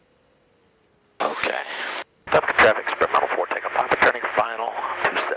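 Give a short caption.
Voice transmissions over an aircraft radio heard through a headset intercom: several bursts of speech that switch on and cut off abruptly, with a faint steady hum in the gaps.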